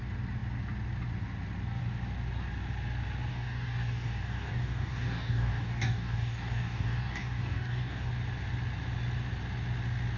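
Steady low drone of heavy diesel engines running as a Komatsu excavator loads soil into a dump truck. Two short sharp knocks come about six seconds in and again a second later.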